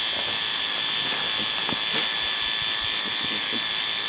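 Electric tattoo pen buzzing steadily with an even high whine as it tattoos an identification number inside a black bear's lip.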